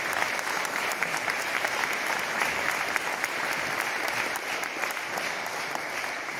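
Audience applauding: dense, steady clapping from a large crowd that fades near the end.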